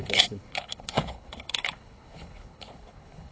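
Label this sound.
handling noise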